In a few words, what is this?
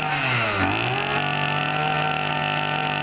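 brush cutter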